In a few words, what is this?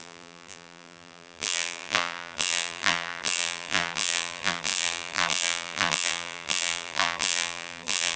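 airsoft pistol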